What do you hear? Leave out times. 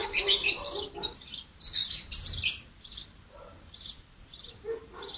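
Small birds chirping: short, high chirps coming irregularly, at times in quick runs.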